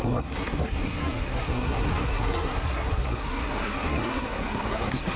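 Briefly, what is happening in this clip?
Mountain bike descending a trail at speed: wind rushing over the camera microphone, with tyres rolling and the bike rattling over the ground.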